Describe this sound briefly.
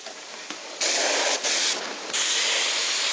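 Airbrush spraying paint in long, steady hisses.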